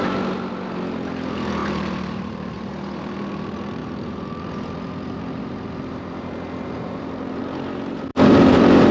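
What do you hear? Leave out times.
Racing go-kart engine running under load, its pitch rising and falling as it speeds up and slows through the corners.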